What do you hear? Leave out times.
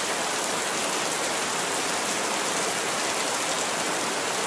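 Heavy rain falling steadily on a roof: an even, unbroken hiss with no thunder.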